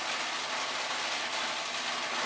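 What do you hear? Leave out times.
Plastic shredder running steadily with plastic waste being fed into its hopper, the chopping blades giving a constant loud clattering over the drive's steady running, with scattered brief knocks.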